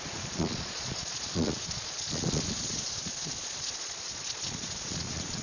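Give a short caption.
Water sprayed from a hose patters and hisses steadily on a steel ammo can and the grass around it, like rain.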